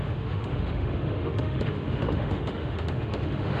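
Steady low rumble of a car's engine and tyres on a wet road, heard from inside the cabin, with a few faint ticks.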